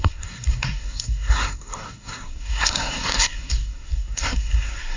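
A few sharp clicks and knocks in the first second, then scraping and rustling: metal parts of a split Yamaha YZ250F crankcase being handled and turned.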